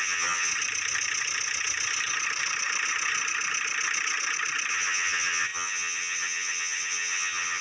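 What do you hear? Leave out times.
Truck engine sound running steadily.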